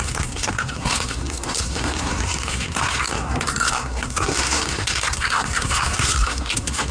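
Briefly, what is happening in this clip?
Close-miked biting and chewing of cheese-sauce-covered fried chicken wings.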